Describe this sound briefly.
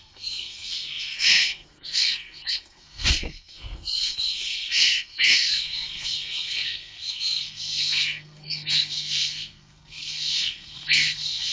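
Fledgling common starlings giving harsh begging calls over and over, almost without a break, as adults feed them. A few low thumps stand out.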